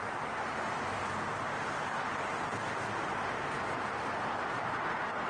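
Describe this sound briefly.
Jet engines of an Airbus A320 climbing away after takeoff, heard from the ground as a steady, distant engine noise.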